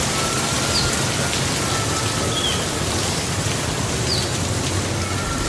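Steady hiss of rain, with a few faint high chirps about one and a half, three and almost four and a half seconds in.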